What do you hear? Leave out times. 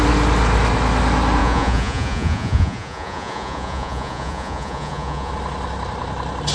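1996 Mack CH613's E7 inline-six diesel engine pulling the truck tractor, revving up and easing off several times as it drives and shifts.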